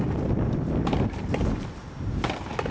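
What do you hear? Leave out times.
Frontenis rally: the ball is struck by rackets and slaps against the fronton wall, about a dozen sharp smacks at irregular intervals over a steady low rumble.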